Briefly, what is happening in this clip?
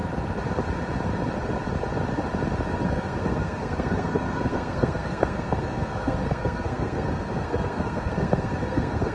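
Steady hum of a parked vehicle heard from inside its cabin: the engine idling and the blower fan running.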